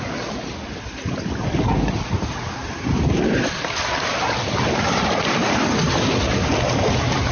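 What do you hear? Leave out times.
Wind buffeting the microphone over small waves washing onto a sandy shore.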